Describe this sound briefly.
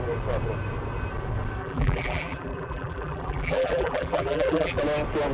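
Cabin noise of an unmarked SAAB 9-5 Aero driven hard at about 150 km/h: a steady low rumble of its turbocharged four-cylinder engine and the road.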